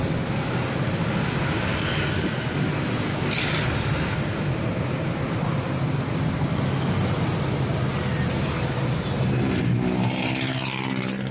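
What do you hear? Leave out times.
Truck engine and road noise heard inside the cab while driving, a steady low rumble.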